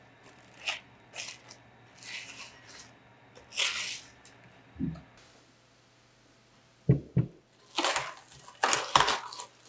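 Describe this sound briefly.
Plastic cling film pulled off the roll, torn and crinkled as it is stretched over a glass bowl, in a series of short rustling bursts.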